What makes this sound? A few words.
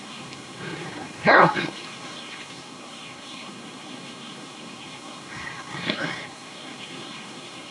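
dog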